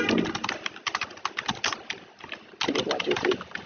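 Computer keyboard typing: a quick, uneven run of key clicks. Brief faint voice-like sounds come in just after the start and again about three seconds in.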